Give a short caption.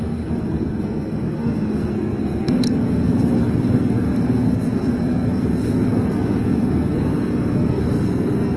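Hino RK coach's engine and road noise heard from inside the cabin at speed, a steady drone with the engine note slowly rising as it keeps accelerating.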